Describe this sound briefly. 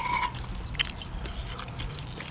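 People eating a meal of lamb ribs and noodles: chewing, with many small clicks and scrapes of utensils on dishes and a few louder bursts, over a steady low hum.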